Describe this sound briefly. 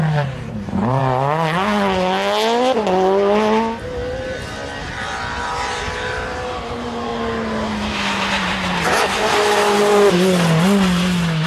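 Small four-cylinder rally cars run flat out one after another, engines revving hard. The pitch climbs and drops sharply through gear changes and lifts off the throttle, with sudden jumps where one car gives way to the next.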